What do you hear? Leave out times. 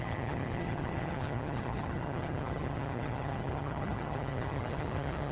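Steady highway driving noise from a semi-tractor hauling a shipping container, heard from a vehicle moving alongside: a continuous rumble of engine, tyres and wind with no single event standing out.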